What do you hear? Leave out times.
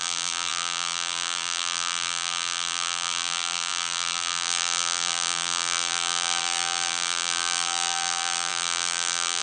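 Band sawmill ripping a squared pine log: a steady hiss of the band blade cutting through the wood over the running saw and log carriage.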